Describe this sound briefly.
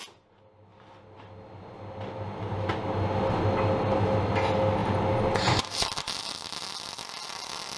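MIG welder arc burning on a steel plate weld, running steadily in three runs.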